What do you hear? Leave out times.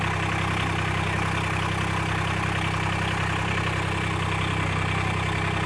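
Massey Ferguson GC1710 sub-compact tractor's three-cylinder diesel engine running at a steady speed.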